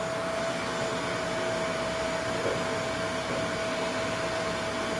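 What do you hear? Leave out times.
Steady whirring of a running motor-driven blower, with a constant mid-pitched hum over an even hiss.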